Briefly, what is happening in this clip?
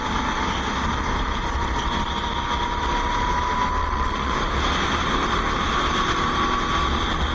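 Go-kart engine at racing speed, heard from onboard, its pitch climbing along the straights and dropping back for the corners, over a heavy low rumble.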